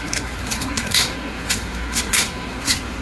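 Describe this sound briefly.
Plastic rainbow Slinky's coils clacking together as it pours from one hand to the other.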